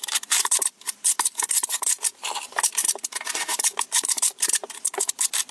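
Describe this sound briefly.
A trowel blade scraping and rubbing across a wall in rapid, repeated strokes, spreading and smoothing a thin skim coat of thinset.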